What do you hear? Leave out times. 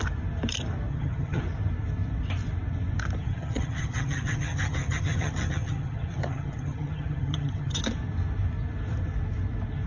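Small metallic clicks and light scraping as a steel watch case and its caseback are handled.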